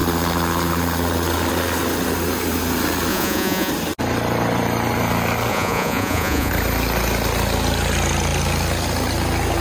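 Helicopter rotor and turbine engine running loud and steady close by as the helicopter lifts off and flies away. The sound breaks off for an instant about four seconds in, then carries on just as loud.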